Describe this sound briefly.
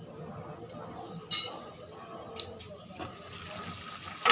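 Chicken simmering in Sprite and oyster sauce in a metal pan, the liquid bubbling steadily.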